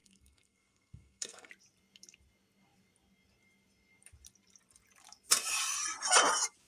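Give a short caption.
Flat metal spatula stirring and scraping a thin, watery curry gravy in a metal kadhai, with the water just added for the gravy. It comes in short bursts of scraping and sloshing.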